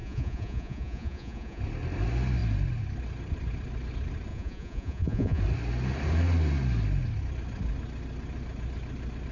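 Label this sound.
diesel engine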